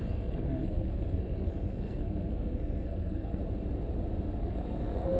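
Lamborghini Gallardo's V10 engine running steadily without revving, heard from inside the cabin as an even low rumble.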